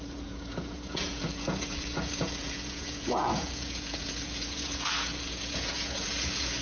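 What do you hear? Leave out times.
Egg and pancake batter sizzling in a hot frying pan under a glass lid.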